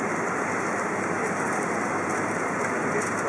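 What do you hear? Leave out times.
Steady cabin noise inside a Boeing 777-200 taxiing: an even rush of engine and air-conditioning noise over a steady low hum.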